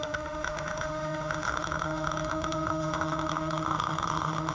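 La Marzocco espresso machine's pump humming steadily at one pitch while a shot extracts, with a rushing hiss building in about one and a half seconds in.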